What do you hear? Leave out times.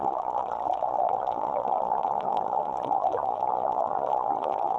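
Muffled underwater sound from a camera mounted on a snorkel: a steady crackling, gurgling wash of water and bubbles, with the snorkeler breathing through the snorkel.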